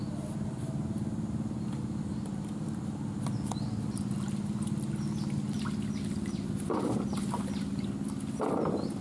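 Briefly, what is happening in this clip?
Peeled manioc (cassava) chunks being washed by hand in a clay pot of water.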